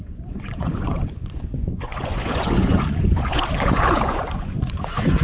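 Wind buffeting the microphone in a heavy low rumble, with a wider rushing noise that swells for about three seconds in the middle.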